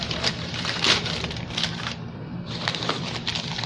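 Crumpled newspaper packing paper crinkling and rustling as it is pulled out of a cardboard box by hand, in irregular crackles with a short pause a little past two seconds in.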